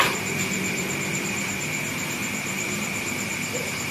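A single short animal call that falls in pitch, right at the start, over a steady high chirring of insects.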